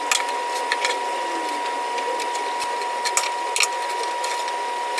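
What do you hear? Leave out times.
Pruning shears snipping through pothos vine stems: about eight sharp snips at irregular intervals.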